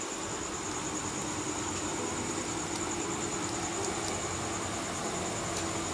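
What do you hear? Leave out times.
Crickets chirping steadily, with a steady low hum underneath.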